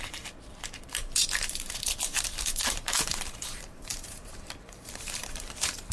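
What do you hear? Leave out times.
Foil wrapper of a trading-card pack being torn open and crinkled.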